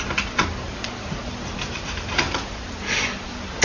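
A few faint, scattered light clicks and taps of small screws and a screwdriver being handled and set down on a desk beside an opened laptop.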